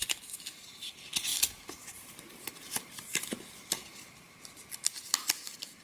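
A small paper fact booklet being handled and opened by hand: short, irregular rustles and clicks of paper.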